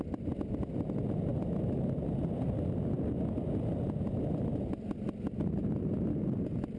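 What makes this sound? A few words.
paramotor engine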